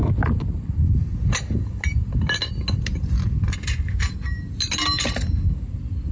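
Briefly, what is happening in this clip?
Scattered metallic clinks and rattles, a few of them ringing briefly.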